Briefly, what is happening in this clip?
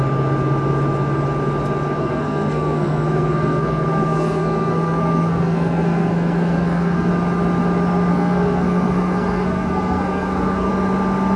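Cabin sound of a CRJ-200 during pushback and engine start: a low drone whose pitch climbs slowly and steadily as a GE CF34-3B1 turbofan spools up, over a steady high whine.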